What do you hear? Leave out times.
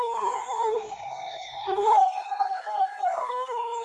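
Husky howling in long, sliding notes along with a wailing siren from the television, the two overlapping as their pitches rise and fall.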